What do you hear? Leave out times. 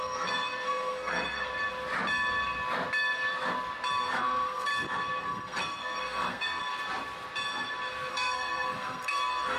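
Great Western No. 90, a 2-10-0 steam locomotive, working a train with a regular exhaust chuff over a continuous hiss and steady tone of escaping steam.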